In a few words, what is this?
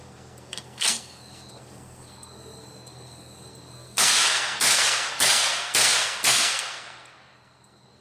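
suppressed gunshot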